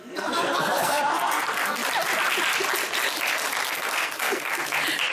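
Audience applause: many hands clapping together in a steady, dense patter that starts about a third of half a second in.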